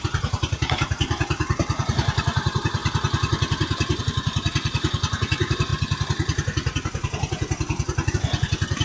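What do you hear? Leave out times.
Small fishing boat's engine running steadily with a fast, even chugging.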